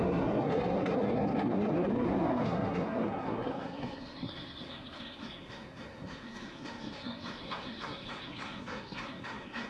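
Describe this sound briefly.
Narrow-gauge steam train passing close by: a loud, continuous rumble and clatter of the locomotive and its carriages.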